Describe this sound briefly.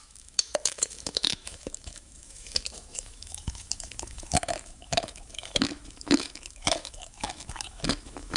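Bites into a chocolate-coated Magnum ice cream bar, its crisp chocolate shell cracking in many sharp crunches, with chewing of the shell and ice cream between bites.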